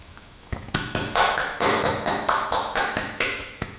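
One person clapping, a run of about fourteen quick, even claps at roughly four to five a second. It starts under a second in and fades near the end.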